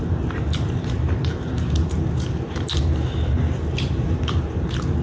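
Eating sounds: chewing, with scattered light clicks and taps of chopsticks and plastic food containers.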